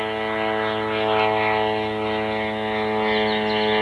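Self-launching glider's pylon-mounted engine and propeller running under power, a steady droning hum that holds one pitch.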